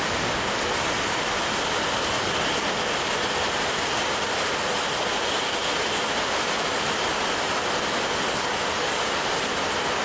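Steady rushing hiss of heavy rain in a thunderstorm, with no thunderclap.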